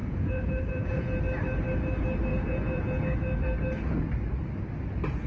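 Door-closing warning: a rapid run of beeps lasting about three and a half seconds, over the steady hum of a Kinki Sharyo–Kawasaki metro train standing at a platform. A single knock comes near the end.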